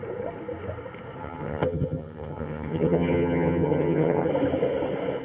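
Muffled underwater ambience: a steady low rumble of water against the camera, with a few knocks a little over one and a half seconds in and a brief higher hiss near the end.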